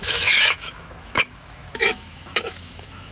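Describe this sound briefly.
Flat metal spatula scraping across a metal tawa under a fried paratha.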